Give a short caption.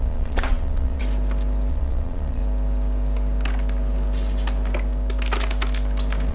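Electric fan motors humming steadily, a low hum with several held tones, with irregular sharp clicks and cracks scattered throughout.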